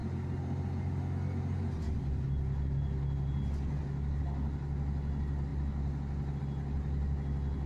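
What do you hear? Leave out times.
Interior of a Scania N113DRB double-decker bus under way: its six-cylinder diesel drones with road rumble through the saloon.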